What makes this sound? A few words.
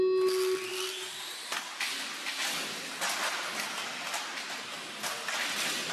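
RC cars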